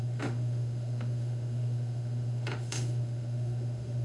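Sharp plastic clicks of light-up Lego bricks being handled and pressed together: one about half a second in, a faint one a little later, and two close together just before three seconds. A steady low hum runs underneath.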